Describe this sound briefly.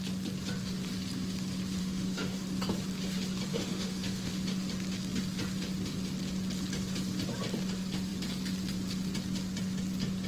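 Fried rice sizzling in a hot wok while a metal wok ladle stirs and scrapes it, with frequent short clicks of the ladle against the pan. A steady low hum runs underneath.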